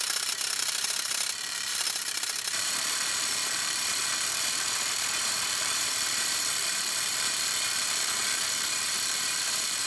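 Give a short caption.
Furukawa hydraulic crawler rock drill drilling into rock, a loud steady percussive machine noise with the rig's engine running underneath.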